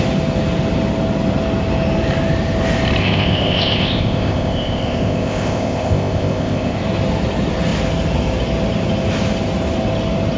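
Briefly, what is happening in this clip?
Steady mechanical drone of diesel engines and machinery, with a constant whine running through it and a few faint high tones that slide up and down.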